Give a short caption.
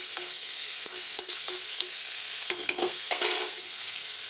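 Chopped onion, carrot and capsicum sizzling in a kadhai as they are stirred with a spatula.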